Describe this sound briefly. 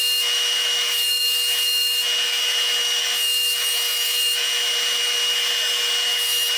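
Electric bench polishing motor running steadily with a cloth buffing wheel, a constant hum under a continuous rubbing hiss as a sterling silver bracelet is pressed against the spinning wheel.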